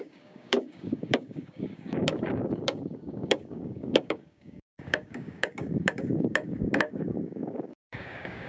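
Hammer driving nails into timber wall studs: a run of sharp strikes, about two a second, broken off abruptly twice where the shot changes.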